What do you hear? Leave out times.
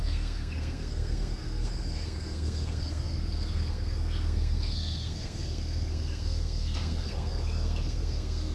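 Insects chirring in a steady, evenly pulsing high trill, over a constant low rumble.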